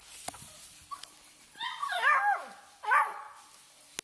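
Beagles barking in two high-pitched bursts: a longer run of barks about two seconds in and a short one near the end.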